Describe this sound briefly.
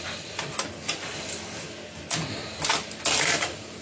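Plastic clicks and taps from a screwdriver and hands working on a laptop's plastic underside and drive bay.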